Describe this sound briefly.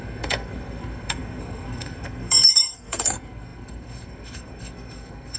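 Steel wrenches clicking against a strut's top nut as it is worked loose.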